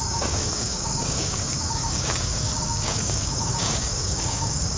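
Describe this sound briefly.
Steady high-pitched chorus of insects droning without a break.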